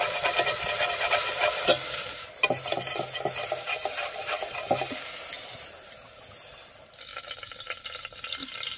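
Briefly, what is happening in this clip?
Oil heating in a pot over a wood fire, crackling and sizzling in fits.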